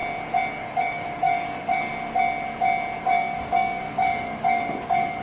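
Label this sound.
crossing bell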